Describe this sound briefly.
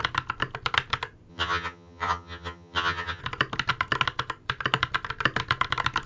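Fast, continuous typing on a Massdrop Ctrl High-Profile mechanical keyboard with Holy Panda tactile switches lubed with Krytox 205g0 and GMK doubleshot ABS keycaps. The board sits directly on a hard desk with no desk mat. Dense run of keystrokes with a few brief pauses.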